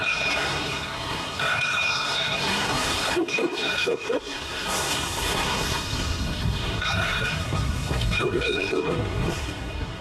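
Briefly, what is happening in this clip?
1920 Baldwin 0-6-0 steam locomotive drifting past at low speed.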